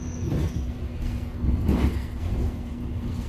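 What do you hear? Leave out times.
Single-decker bus engine and drivetrain running, heard from inside the passenger cabin, with a steady low rumble and the engine note rising and falling as the bus pulls away and slows.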